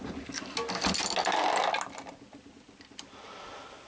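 Progressive reloading press being cycled to seat and crimp 5.56 bullets: a few metallic clicks, then a louder clanking, rattling stroke of the ram and indexing shell plate for about a second, and one more light click later on.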